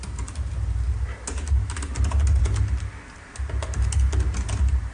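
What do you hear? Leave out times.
Computer keyboard typing: quick runs of key clicks with short pauses between runs, and a dull low thudding under the keystrokes.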